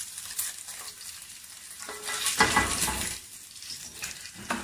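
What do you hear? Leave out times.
Chicken pieces sizzling in a stainless steel frying pan while a slotted spatula scrapes them across the pan and scoops them onto a plate, with short scrapes and ticks throughout.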